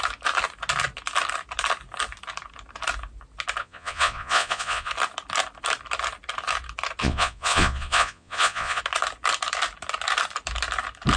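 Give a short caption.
Rubik's cube being solved by hand: a fast, continuous clatter of plastic layers clicking as they are twisted.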